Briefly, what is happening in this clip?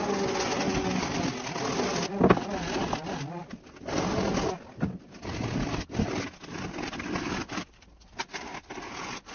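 Sandpaper rubbed by hand over the curved wooden handle of a walnut and pine cutting board: irregular scratchy strokes of uneven length with short pauses between them.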